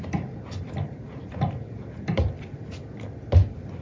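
A lump of clay being wedged by hand on a tabletop: a series of soft, dull thumps, about two a second, with one heavier thump near the end.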